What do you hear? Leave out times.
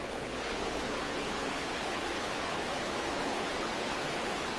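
Steady rushing hiss with no tone or rhythm in it.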